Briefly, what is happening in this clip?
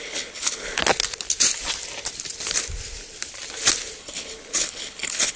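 Footsteps crunching and rustling through dry bamboo leaf litter and undergrowth, with irregular crackling of dry leaves and twigs underfoot.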